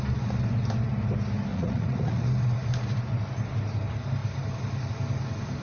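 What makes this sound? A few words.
rumble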